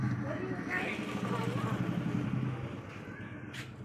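A steady low hum, like an idling engine, with faint voices over it in the first second or so.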